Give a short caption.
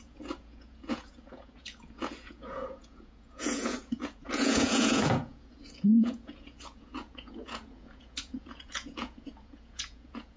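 Close-miked eating sounds of a person eating ramyeon noodles.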